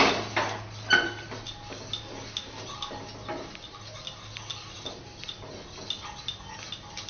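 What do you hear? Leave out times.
Spatula scraping and tapping inside an Amway Queen stainless steel sauté pan as a little oil is spread around it, with scattered light knocks and clinks.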